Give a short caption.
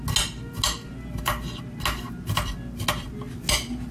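Kitchen knife chopping celery on a glass cutting board.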